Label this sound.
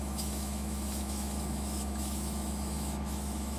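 locomotive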